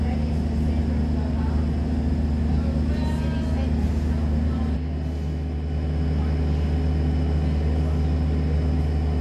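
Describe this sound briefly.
Airport apron noise.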